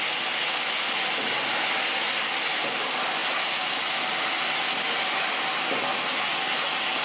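Onion paste frying in hot mustard oil in a metal kadhai as it is stirred: a loud, steady sizzle.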